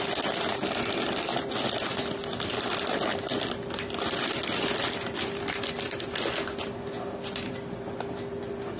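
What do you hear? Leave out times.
Packaging being crinkled, rustled and torn open by hand: an irregular run of crackling handling noise.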